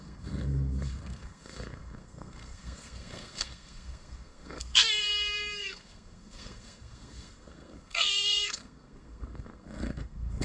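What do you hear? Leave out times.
Young domestic cat meowing loudly, about six separate calls.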